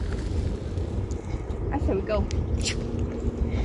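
Low, steady outdoor rumble at the mic, with a faint voice speaking briefly about two seconds in.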